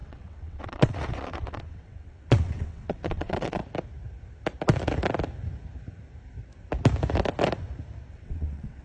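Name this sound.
fireworks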